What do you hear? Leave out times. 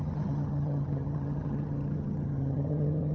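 Sport motorcycle's engine heard from the rider's seat, pulling away and accelerating.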